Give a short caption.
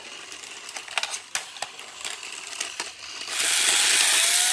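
A few clicks and knocks.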